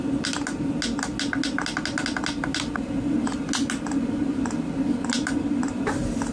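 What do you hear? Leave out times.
Rapid clicking of the push buttons on a Chinese diesel heater's LCD controller as the up button is pressed over and over to raise the target temperature.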